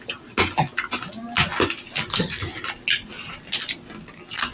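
Scattered short clicks and crinkles from handling and eating hard candies: wrappers rustling and candy clicking in the mouth, with a few faint small vocal sounds.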